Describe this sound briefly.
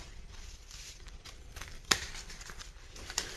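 Bypass pruning secateurs snipping into a hollow, browned tamarillo stem: a series of sharp clicks and snips.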